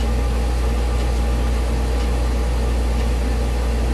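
Steady low background hum with no other sound.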